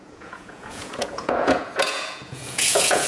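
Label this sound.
water tap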